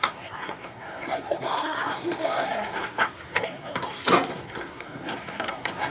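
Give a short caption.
Voices calling out across a ball field in short shouts, mixed with scattered sharp clicks and knocks.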